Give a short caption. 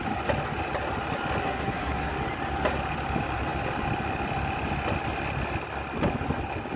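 Motorbike engine running steadily as it rides along a city street, with a steady whine and road noise.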